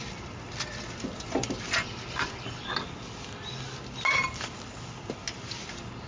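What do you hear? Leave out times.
Metal clanks and clinks as a Suburban 2500 4WD's front brake rotor and hub bearing assembly is worked off the steering knuckle and the loose steel parts are handled.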